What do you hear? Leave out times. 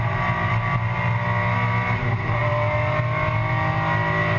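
In-car sound of an Alfa Romeo 156 GTA race car's 3.2-litre V6 engine at full throttle.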